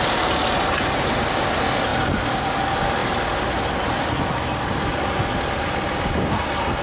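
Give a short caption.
A heavy vehicle's engine running steadily. Over it come a few sharp cracks.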